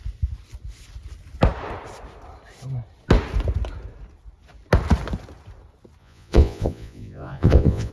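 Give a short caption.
Irregular sharp knocks of sandstone: a hammer striking sandstone and breaking it into gravel-sized rubble, with stones clacking as they are dropped and set down.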